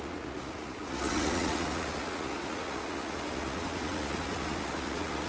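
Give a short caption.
Allis-Chalmers HD-21A crawler dozer's Buda diesel engine running steadily just after being started.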